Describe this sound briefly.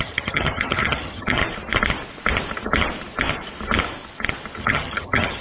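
Screwdriver working the fasteners on a microwave radio unit's metal housing as it is mounted to the dish.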